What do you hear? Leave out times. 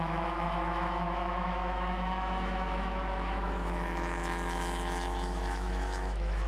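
A pack of Ford Fiesta race cars running at racing speed, several engines sounding together with their pitch sliding down as they pass and draw away.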